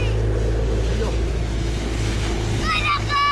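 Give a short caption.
Engine of the vehicle towing the mat running with a steady low hum, wind rushing over the microphone, and children shouting and shrieking several times while they are dragged along.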